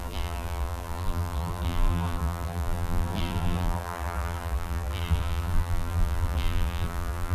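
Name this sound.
bird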